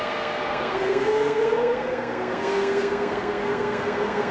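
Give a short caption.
Electric train's traction inverter and motors whining as the train pulls away.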